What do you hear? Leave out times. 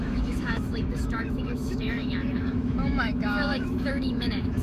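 Road and engine noise inside a moving car's cabin: a steady low rumble with a constant hum, with voices talking over it.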